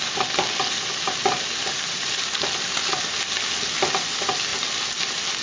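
Turkey bones and scraps sizzling steadily as they brown in a hot nonstick skillet, with the scrapes and light clacks of a utensil turning the pieces over in the pan.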